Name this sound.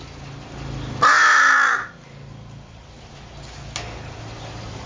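crow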